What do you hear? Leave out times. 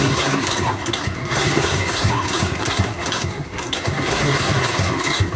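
Sutton outsole stitching machine running and sewing a rubber half sole to a leather welt, a loud rapid rhythmic clatter of stitch strokes.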